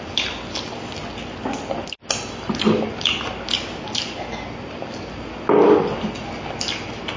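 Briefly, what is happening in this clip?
Eating sounds from two people chewing: quiet wet smacks and small clicks scattered throughout.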